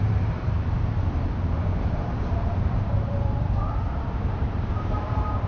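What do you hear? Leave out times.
Street traffic: motorcycles and cars passing on the road, over a steady low rumble.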